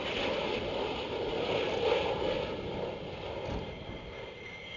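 F-16 fighter's single jet engine rushing as the jet comes in to land, swelling to a peak about two seconds in and then fading as it passes.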